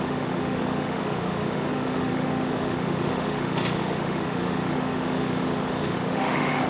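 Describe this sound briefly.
1988 Okuma LB9 CNC slant-bed lathe running through a machining cycle.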